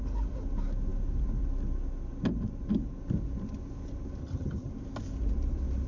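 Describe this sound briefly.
Car engine and cabin noise heard from inside a car moving slowly, with occasional clicks and knocks.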